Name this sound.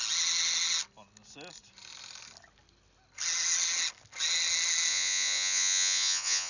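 RC crawler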